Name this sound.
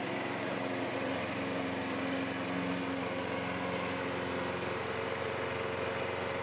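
lawn mower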